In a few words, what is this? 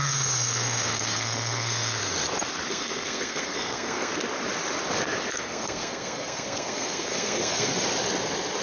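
sea waves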